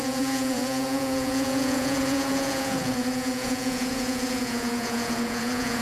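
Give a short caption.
Electric motors and propellers of an HK Scarab 360 FPV model heard from its onboard camera.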